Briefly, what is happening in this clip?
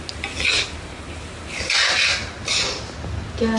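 Steel spoon scraping and stirring a dry, crumbly mixture around a metal kadhai, in a few separate rasping strokes against the pan.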